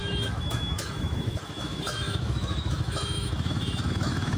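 Motor vehicle engines running close by, with a few short horn beeps over the steady engine noise.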